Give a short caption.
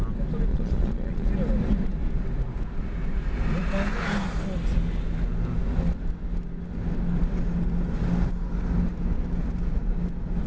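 A car in motion heard from inside, with steady road and engine noise and a low drone.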